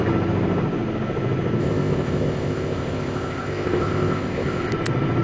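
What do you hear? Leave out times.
Kamov Ka-32A11BC coaxial-rotor helicopter running steadily.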